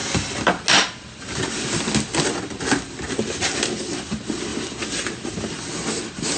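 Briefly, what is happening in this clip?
Silver duct tape being pulled off its roll and pressed onto a cardboard box in short bursts, with a few sharp clicks on the cardboard in between.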